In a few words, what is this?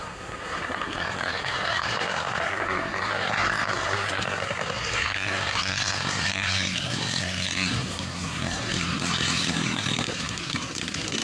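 propeller aircraft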